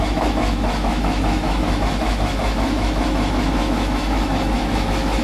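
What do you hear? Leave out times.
Hitachi Zaxis 210F excavator's diesel engine running steadily as the machine digs and swings.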